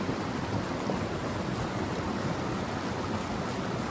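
Shallow rocky river rushing steadily over stones, an even, unbroken sound of running water.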